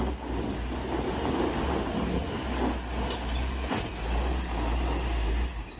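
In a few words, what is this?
vehicle engine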